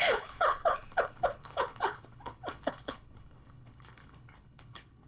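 A woman laughing: a quick run of about ten short "ha" syllables over roughly three seconds, each falling in pitch. After it come faint clicks and handling noise as a ballpoint pen is picked up and worked in the hands.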